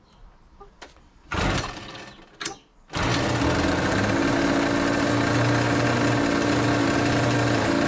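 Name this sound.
two-stroke engine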